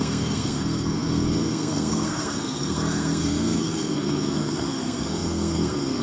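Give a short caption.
Rice-field ambience: a steady high-pitched insect chorus over a lower continuous warbling.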